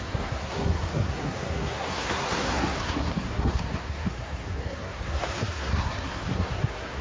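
Shallow ocean surf washing in and out, swelling twice into a louder hissing wash, with wind rumbling on the microphone.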